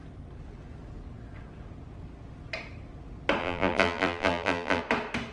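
A wooden spoon knocked against the rim of a slow cooker's crock to shake off the stew: one knock, then a quick run of about ten sharp taps over two seconds.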